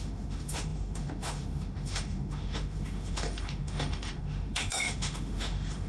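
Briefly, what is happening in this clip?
Close-up eating sounds: chewing raw shrimp laab and fresh vegetables, with many short scattered clicks and crunches over a steady low hum.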